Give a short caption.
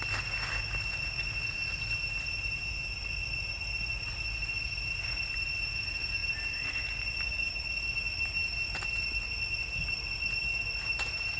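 Steady high-pitched whine of insects.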